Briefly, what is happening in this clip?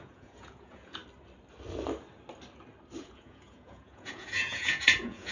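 Close-up eating sounds of two people eating steamed pork momos dipped in achar, with scattered clinks of a spoon and fork against steel plates and plastic dip containers. The sounds are short and irregular.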